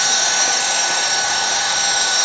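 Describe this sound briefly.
Electric heat gun blowing steadily with a fan whine, heating a chainsaw crankcase half so it can be assembled.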